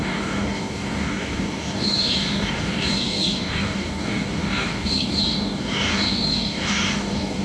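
A series of short, harsh bird squawks, about a dozen over several seconds, over a steady low hum.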